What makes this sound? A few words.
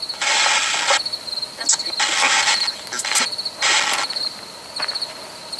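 cricket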